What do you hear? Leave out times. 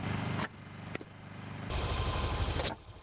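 A softball bat striking tossed softballs.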